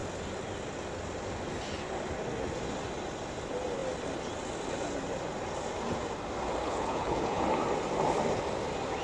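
Diesel truck tractor hauling a bus-bodied passenger semi-trailer drives slowly past, a steady engine-and-road sound that gets a little louder in the second half as a minibus pulls in close.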